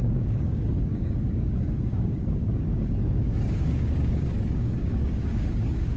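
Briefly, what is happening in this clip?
Airliner cabin noise at takeoff: the engines at takeoff power make a loud, steady, deep rumble, heard from a window seat over the wing as the plane rolls down the runway and lifts off into a climb.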